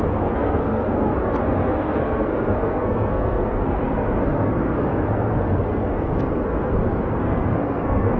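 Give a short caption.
Boeing 777 airliner's twin jet engines, a steady, even rumble of jet noise as the aircraft rolls along the runway.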